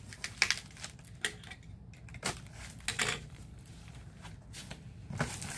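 Irregular short knocks and scrapes of hands working at the taped top of a large cardboard box.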